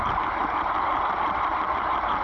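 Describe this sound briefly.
LEGO train running along its track, heard from a camera riding inside a passenger car: a steady whirring rattle of the electric motor and plastic wheels that holds even throughout.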